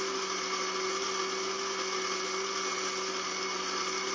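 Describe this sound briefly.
Electric countertop blender running steadily at one speed, its jar full of champorado (chocolate rice porridge) and milk being puréed.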